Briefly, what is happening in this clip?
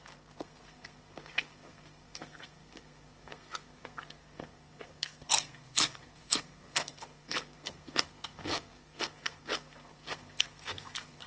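Close-miked chewing and crunchy bites of blanched cuttlefish and crisp raw vegetables: wet mouth sounds with irregular crunches.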